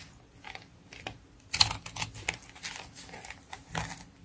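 Scissors trimming the edge of a folded paper page: faint, scattered snips and clicks, the clearest about two seconds in and near the end.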